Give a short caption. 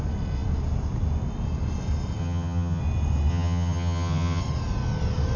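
Small 210-size FPV racing quadcopter's motors and propellers whining in flight, the pitch gliding up and down several times with throttle changes, over a steady low rumble.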